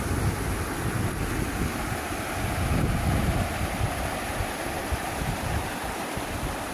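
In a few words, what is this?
waterfall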